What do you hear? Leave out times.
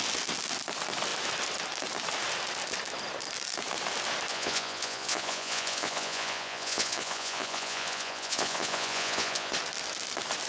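Fireworks going off.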